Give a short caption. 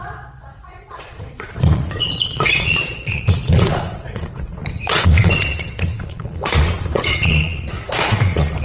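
Badminton doubles rally: sharp racket hits on the shuttlecock and players' footfalls on a wooden court floor, echoing in a large hall. The hits come in quick irregular runs, with two short lulls between rallies.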